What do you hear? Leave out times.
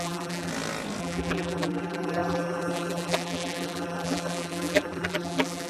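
A pack of caged champ karts racing, several small engines overlapping and rising and falling in pitch as they accelerate, back off for the turns and pass by.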